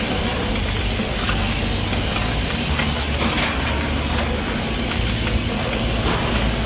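Steady background noise of a supermarket aisle: a low hum and even hiss, with faint brief rustles.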